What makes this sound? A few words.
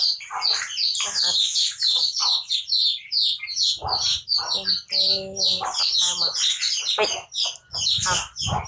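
bird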